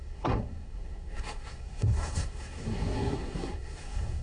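Workbench handling noises: a sharp tap about half a second in, a dull knock about two seconds in, then the soft rustle of a paper towel sheet being handled.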